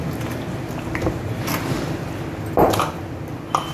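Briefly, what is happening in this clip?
Hands kneading thick wet marinade into a raw mutton leg in a plastic tub: squelching and squishing, with sharp clicks and clinks now and then.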